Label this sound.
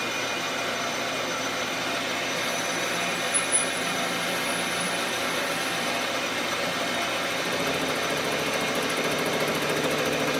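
metal lathe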